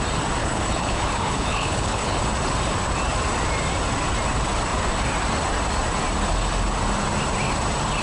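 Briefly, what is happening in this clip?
Open-air ambience: a steady rush of wind in tree leaves.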